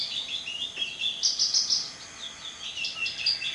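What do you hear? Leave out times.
A songbird singing.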